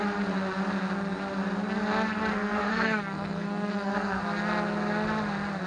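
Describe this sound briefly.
F450 quadcopter's motors and propellers hovering, a steady buzz whose pitch wavers up and down as the flight controller corrects.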